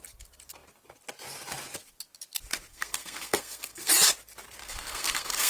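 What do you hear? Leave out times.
A cardboard shipping box being opened by hand, its flaps pulled open.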